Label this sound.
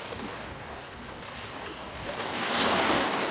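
water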